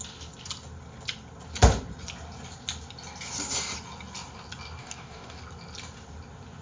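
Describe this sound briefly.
Eating noises: wooden chopsticks tapping and scraping against plastic takeout containers of jjajangmyeon and fried rice.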